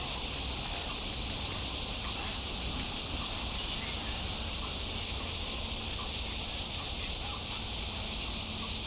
Many elderly people doing exercise in the park, Bird calls, Cicadas cry, Traffic Sound